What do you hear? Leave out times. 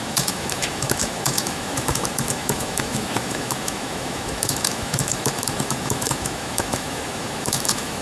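Computer keyboard typing: irregular sharp key clicks in short runs.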